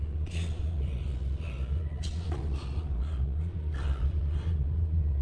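Burpees on a gym floor: a few sharp thuds and scuffs as hands and feet land, over a steady low rumble.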